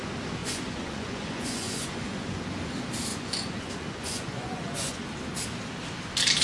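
Montana 94 spray can fitted with an NY Fat cap, sprayed in a series of short hisses about once a second, with longer bursts about one and a half seconds in and near the end.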